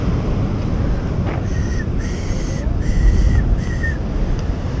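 Wind buffeting the microphone over the rumble of surf below. From about one and a half seconds in, four short high-pitched calls, each holding a steady tone, follow one another and stop about four seconds in.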